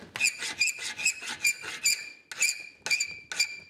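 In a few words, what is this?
file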